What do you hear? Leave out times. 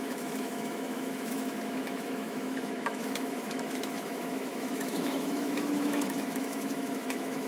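A steady mechanical hum runs throughout, with faint scratching and rubbing as hands wet-sand and wipe a plastic lightbar dome.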